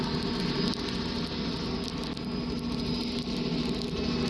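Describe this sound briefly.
Helicopter overhead.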